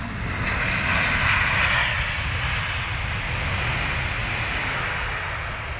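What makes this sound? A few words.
jet airliner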